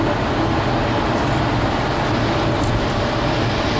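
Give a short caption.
Steady engine drone and road noise inside a vehicle's cab cruising at highway speed, about 60 mph. A faint steady whine comes and goes over the low rumble.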